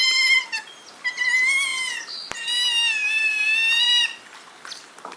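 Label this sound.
otter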